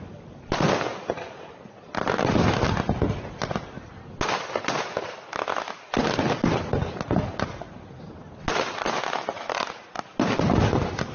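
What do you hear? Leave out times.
Aerial firework shells bursting in a continuous barrage.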